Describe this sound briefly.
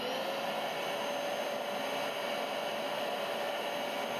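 Viomi A9 cordless handheld vacuum cleaner switched on at its power button: a few light clicks.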